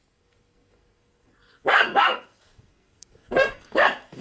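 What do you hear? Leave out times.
Spaniel puppy barking at a cat.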